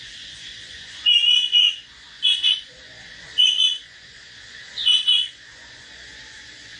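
Caged songbird whistling four short, loud phrases a little over a second apart, over a steady high hiss.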